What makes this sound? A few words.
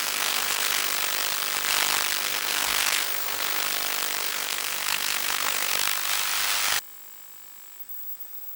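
electric motor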